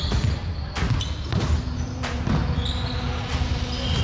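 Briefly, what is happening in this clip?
Indoor volleyball being played on a hardwood court: a string of sharp knocks as the ball is hit and lands, with short high squeaks from shoes on the floor, echoing in a large hall.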